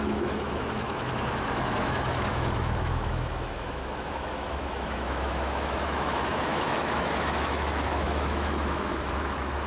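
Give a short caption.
Ford performance cars driving past one after another at low speed, engines running at low revs with a few brief revs as they pull away.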